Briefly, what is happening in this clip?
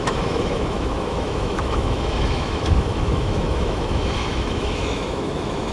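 Steady wind rumble and sea noise aboard a small outrigger boat, with a few faint clicks.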